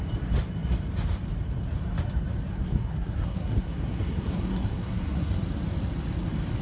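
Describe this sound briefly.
Cabin sound of a Boeing 737-900ER landing, with its CFM56-7B turbofans and the rushing air giving a loud steady rumble under a steady engine whine.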